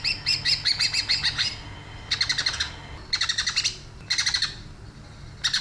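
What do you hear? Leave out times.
Cucak ijo (green leafbird) singing loudly in its cage: short separate calls broken up by long, fast rattling runs of repeated notes, the trained 'crecetan gereja' chatter that mimics tree sparrows.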